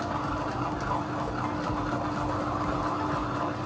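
Tabletop wet grinder running steadily, its stone rollers turning in the drum as soaked urad dal is ground into idli batter: a constant motor hum with a steady grinding rush over it.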